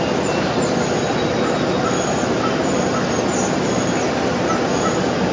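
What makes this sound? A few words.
bird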